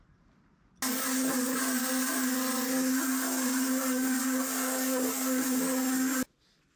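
Random orbital sander running on the wooden deck of a surfboard: a steady hum with a hiss over it. It starts abruptly about half a second in and cuts off abruptly near the end.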